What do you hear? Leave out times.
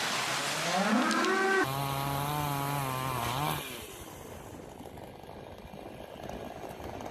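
Chainsaw engine running, its pitch rising and falling again and again as it revs up and drops back.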